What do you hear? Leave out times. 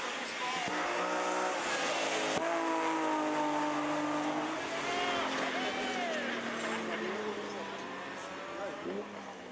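A BMW 323i E21 hill-climb car's 2.3-litre straight-six racing engine, driven hard up a mountain road. Its pitch climbs under full acceleration and drops back again and again through the gear changes and between corners.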